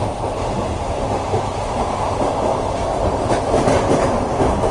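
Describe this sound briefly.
Passenger train running along the track.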